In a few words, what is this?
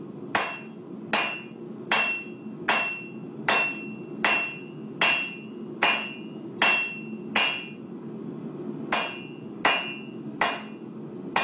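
hammer and anvil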